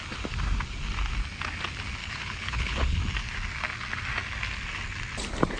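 Mountain bike tyres crunching over a gravel path, a crackly stream of small clicks, with low gusts of wind buffeting the microphone. About five seconds in, the sound changes to sharper clicks and knocks as the bike rolls over a leaf-covered dirt trail.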